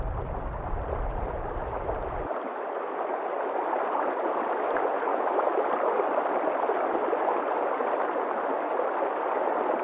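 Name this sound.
river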